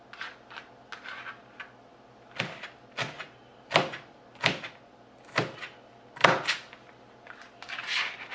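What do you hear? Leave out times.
Chef's knife chopping bell peppers on a plastic cutting board: irregular sharp knife strikes on the board.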